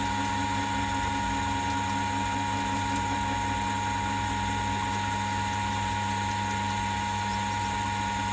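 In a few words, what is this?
lathe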